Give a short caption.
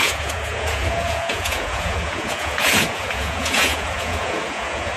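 Lead-acid battery plates and separators clacking and knocking as they are handled and stacked.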